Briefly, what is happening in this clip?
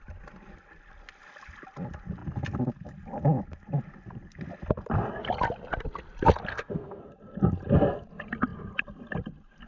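Muffled underwater sound through a camera housing. It starts as a faint steady hum with a couple of thin tones.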